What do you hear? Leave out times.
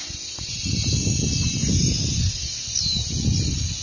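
Outdoor garden ambience: a steady hiss with low wind rumble buffeting the microphone in two longer surges. Over it, a small bird gives short, high, falling chirps, often in pairs.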